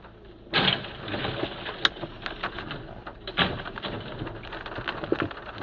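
A box van rolling over onto its side: a sudden loud crash about half a second in as the body hits the road, followed by scattered clattering and scraping of debris with a few sharp knocks, heard from inside a car behind the windscreen.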